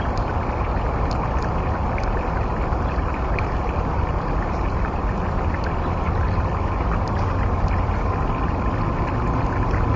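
Steady, faint outdoor background noise with no distinct event. A faint steady hum comes in during the second half.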